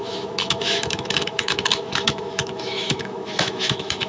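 Typing on a computer keyboard: a quick, irregular run of key clicks, with one louder keystroke near the end.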